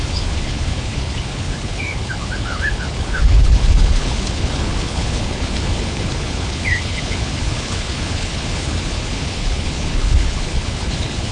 Soundscapes > Nature
Wind in nature
Wind with trees rustling and bird in the background. Recorded with a Rode NTG-3.